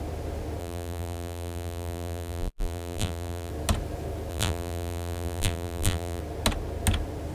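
Single key presses on a computer keyboard: seven separate clicks at uneven intervals through the second half, over a steady electrical hum. The sound cuts out completely for an instant just before the clicks begin.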